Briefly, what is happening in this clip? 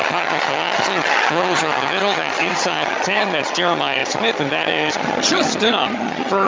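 College football TV broadcast played back at low level: a commentator talking over steady stadium crowd noise.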